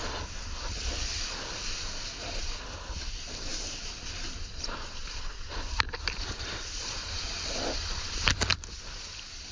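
Ocean whitewater rushing and splashing right around a surfboard-mounted GoPro, with a heavy low rumble of wind and water buffeting the microphone. A few sharp clicks sound in the second half.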